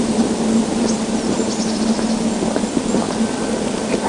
along a rural dirt road groups of dogs mark the entrance to each farm house, and bark vigorously at any wanderer walking the snow covered track to the small temple at the base of the hill. Though they make such noise, when I approached some of the dogs they were keen for some affection. Sony PCM-10.